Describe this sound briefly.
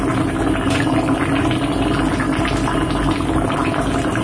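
Thick roasted red-pepper ajvar simmering and bubbling in a large pot, steady with many small pops, as a wooden spoon stirs through it.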